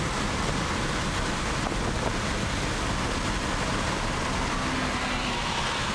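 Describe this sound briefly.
Car driven at track speed, heard from inside the cabin: a steady rush of wind and road noise over a low engine drone.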